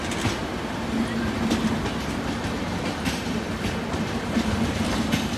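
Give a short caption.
LHB passenger coaches of an express train rolling past at speed: a steady wheel-on-rail rumble with irregular clicks as the wheels cross rail joints.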